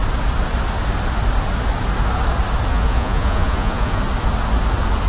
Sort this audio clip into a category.
Soundscapes > Nature